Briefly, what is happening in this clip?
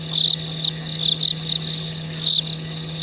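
Frogs calling in a night chorus.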